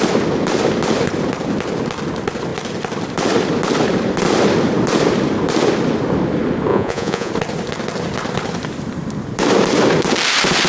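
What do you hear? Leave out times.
Absolute Fireworks 'Essential 49' multi-shot firework cake firing its shots in sequence. There are many sharp reports in quick runs as shots launch and burst.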